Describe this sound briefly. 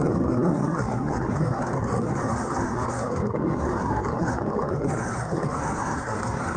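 Typhoon-force wind buffeting the microphone over the steady noise of heavy surf breaking along a rocky shore.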